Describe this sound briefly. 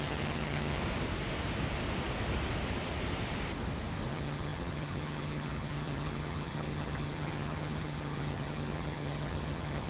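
Snoqualmie Falls plunging into its pool.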